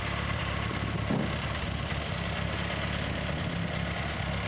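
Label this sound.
car engine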